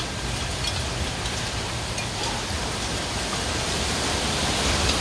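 Steady hurricane rain, an even hiss with scattered drips, growing slightly louder toward the end.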